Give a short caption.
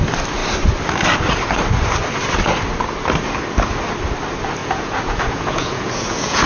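Cardboard laptop box and its cardboard end inserts being handled: scraping and rustling with scattered sharp clicks and knocks as the packing is moved about.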